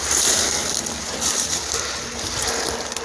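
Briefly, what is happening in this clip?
Dry, tall grass and plant stems rustling and brushing as someone walks through them, with many small, irregular crackles.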